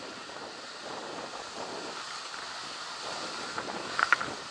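Whitewater rapid rushing and churning around a raft running through it, heard as a steady noise of water. A couple of brief sharp sounds come about four seconds in.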